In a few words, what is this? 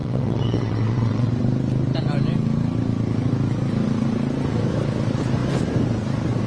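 vehicle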